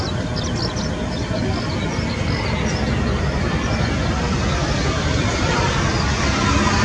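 JASDF CH-47J Chinook tandem-rotor helicopter, twin turboshaft engines, lifting off into a hover: a dense rotor chop with engine noise that grows louder, with a whine rising near the end as the wheels leave the ground.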